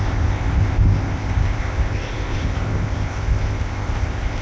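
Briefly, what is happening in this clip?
Congested road traffic: vehicle engines running in a slow queue, a steady low rumble.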